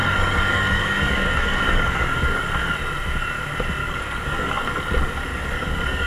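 Mondial Drift 125 motorcycle riding slowly on a rough dirt road: low engine hum mixed with wind rumble on the camera microphone, with a single bump about five seconds in.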